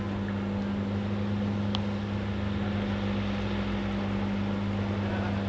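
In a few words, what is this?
motorboat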